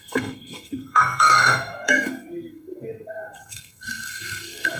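Metal kitchenware clattering against a pressure cooker as ingredients are tipped into it: a few knocks and a ringing clank, loudest in the first two seconds, then quieter handling noise.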